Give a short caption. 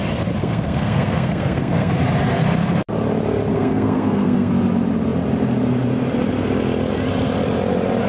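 Road traffic passing close by: bus and motorcycle engines running steadily.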